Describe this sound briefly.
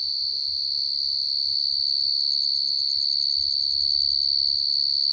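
Field cricket calling at very close range: a loud, continuous, high-pitched trill held on one note.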